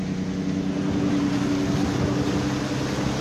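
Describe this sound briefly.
A car's engine running steadily as the car drives through shallow floodwater, its tyres sending up a constant wash of water noise over the low engine hum, heard from inside the cabin.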